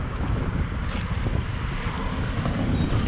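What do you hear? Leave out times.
Wind buffeting the microphone of a GoPro Hero7 action camera on a moving bicycle: a steady, heavy low rumble with hiss above it, and a few faint ticks.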